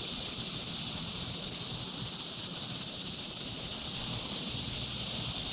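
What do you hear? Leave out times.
Steady, high-pitched buzz of a summer insect chorus, with a faint low rumble underneath.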